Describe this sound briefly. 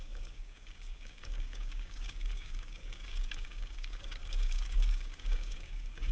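Mountain bike descending a rocky dirt trail, heard from a helmet-mounted camera: tyres crunching over dirt and stones and the bike rattling, with wind rumbling on the microphone.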